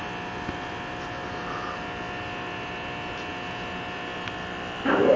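Steady electrical hum. About four and a half seconds in, a dog lets out a short vocal sound whose pitch rises and then levels off.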